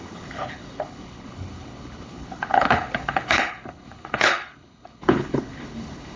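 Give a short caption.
Kitchen handling noises of a plastic food container and a cloth bag: scattered knocks, clicks and rustles.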